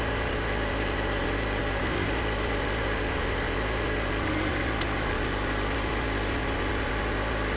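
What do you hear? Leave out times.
John Deere 1025R compact tractor's three-cylinder diesel engine running steadily while it works its loader boom.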